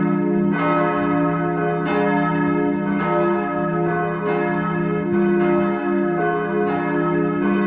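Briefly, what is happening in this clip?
Steel church bells cast by the Bochumer Verein, swinging and ringing together in a full peal.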